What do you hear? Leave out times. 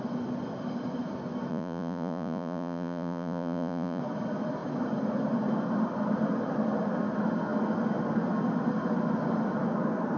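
Soft PVC hose extrusion line running.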